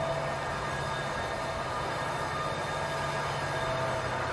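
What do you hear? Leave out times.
Freight train's autorack cars rolling past with a steady high-pitched wheel squeal.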